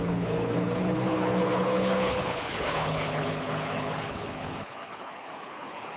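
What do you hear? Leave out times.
Dragster's engine launching off the line and accelerating hard, its pitch climbing and stepping back at the gear changes.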